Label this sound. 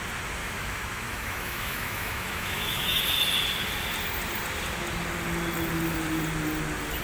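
jet engine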